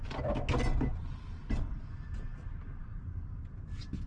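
Household items being handled and put away: a scatter of knocks and clicks, with the loudest clatter about a second in.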